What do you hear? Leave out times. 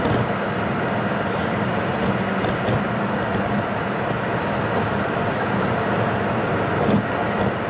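Car driving along a road: a steady engine drone under tyre and road noise.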